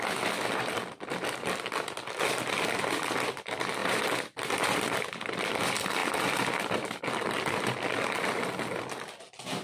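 Clear plastic packaging bag crinkling in the hands as it is opened and an item is pulled out, dying away near the end.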